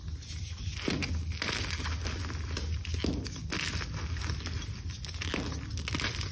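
Hands crushing and snapping blocks of gym chalk in a bed of cornstarch: a soft crunching with about seven sharp snaps spread through, as the blocks break apart.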